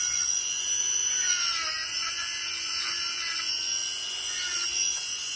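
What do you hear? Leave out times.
Handheld rotary tool running at high speed with a steady high-pitched whine. Its pitch sags briefly several times as a tiny screw held in pliers is pressed against the spinning abrasive bit to clean it.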